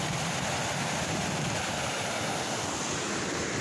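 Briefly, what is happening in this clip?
Water pouring over a low river weir: a steady rushing.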